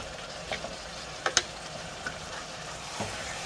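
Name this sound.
frying food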